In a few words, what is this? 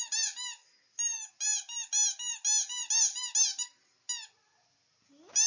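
squeaky toy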